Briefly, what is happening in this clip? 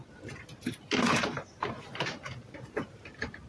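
Side cutters snipping thin speaker wires on a car stereo's wiring harness.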